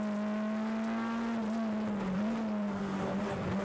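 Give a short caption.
Hillclimb race car's engine heard from inside the cockpit, running hard at high revs.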